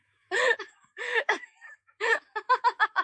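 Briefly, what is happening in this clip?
A woman laughing: two short voiced sounds.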